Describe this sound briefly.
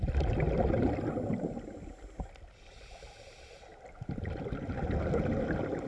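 Scuba diver breathing through a regulator underwater: a soft hiss of inhalation.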